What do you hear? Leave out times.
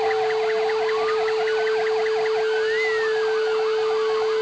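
Fire engine sirens sounding together: slow wails that rise and fall, fast yelps and an alternating two-tone hi-lo, all over one steady unbroken tone. They are sounded as the 'W' Hour remembrance signal for the Warsaw Uprising.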